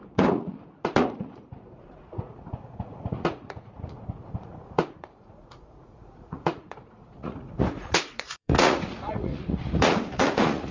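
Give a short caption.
Gunshots at a shooting range.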